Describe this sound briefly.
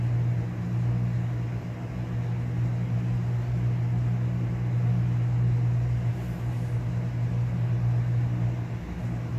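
A steady low hum, like a fan or small motor running.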